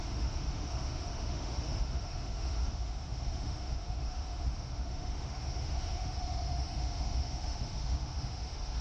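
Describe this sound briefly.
NS Mat '64 Plan V electric multiple unit running at speed, heard from inside the carriage: a steady rumble of the wheels on the track with a thin whine that rises slowly in pitch as the train gathers speed.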